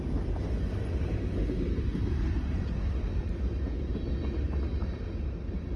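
Freight train of gondola cars rolling through a road crossing: a loud, steady low rumble of steel wheels on rail, with a few scattered clicks as wheels pass over rail joints.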